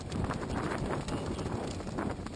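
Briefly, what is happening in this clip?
Steady wind noise on the camera microphone, with irregular knocks and thumps throughout.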